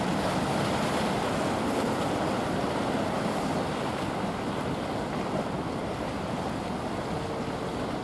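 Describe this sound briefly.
Steady rushing of wind and sea waves, with wind noise on the microphone.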